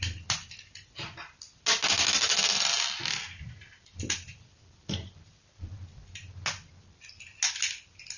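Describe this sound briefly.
Plastic K'nex pieces being handled and snapped together: a scattered series of sharp clicks.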